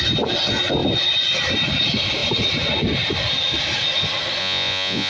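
Boeing 787 Dreamliner's jet engines running at low power as it taxis after landing: a steady high whine over an uneven low rumble.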